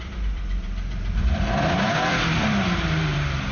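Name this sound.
car engine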